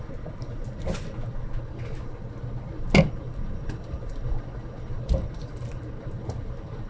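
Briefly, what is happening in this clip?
Kitchen tongs setting sautéed tomato slices one by one onto a stew in a pot.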